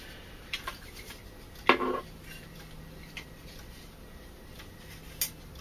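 Sparse light clicks and clinks of a remote control's opened plastic case and a small knife being handled on a table, with quiet gaps between; the sharpest click comes near the end.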